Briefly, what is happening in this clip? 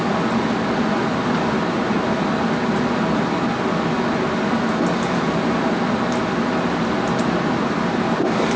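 Low steady room hum with a few sharp little clicks and crinkles.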